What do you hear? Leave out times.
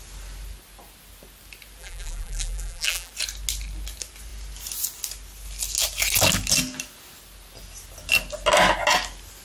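Small crinkles and clicks of a plastic water squishy being handled.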